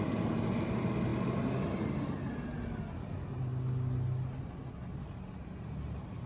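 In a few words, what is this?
garbage truck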